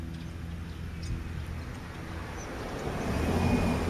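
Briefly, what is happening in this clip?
A steady low engine hum, with two passing vehicles swelling up and fading.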